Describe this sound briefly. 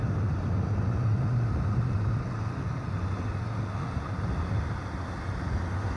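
Kubota M6040 tractor's four-cylinder diesel engine running under load while ploughing a muddy paddy field.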